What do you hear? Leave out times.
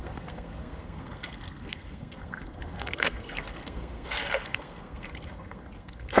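Shallow sea water lapping and splashing around the angler.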